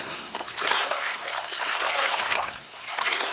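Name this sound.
water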